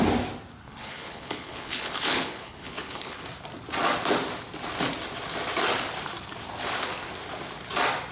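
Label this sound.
packing paper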